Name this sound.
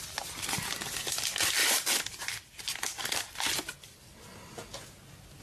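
card wrapper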